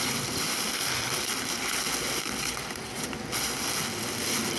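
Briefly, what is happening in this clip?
Nylon paraglider fabric and its packing bag rustling as they are handled and opened out, with several sharper crinkles along the way.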